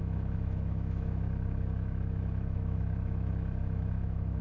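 Semi-truck diesel engine running steadily, a low even drone.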